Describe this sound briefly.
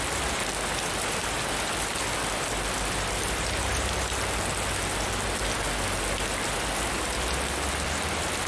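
Heavy rain falling steadily in a forest: a dense, even hiss dotted with many small ticks of individual drops.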